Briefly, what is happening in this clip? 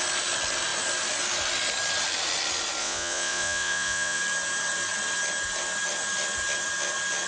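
KitchenAid Artisan stand mixer motor running at speed 6–8, driving the slicer/shredder attachment's fine shredding drum as it grates hazelnuts into meal: a steady motor whine over a gritty grinding rasp.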